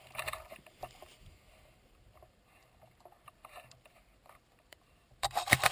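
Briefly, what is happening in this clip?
Close handling noise on a gun-mounted camera: rustling and light knocks as the shotgun is lifted and tilted.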